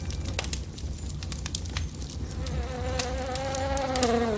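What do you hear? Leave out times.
A fly buzzing in flight.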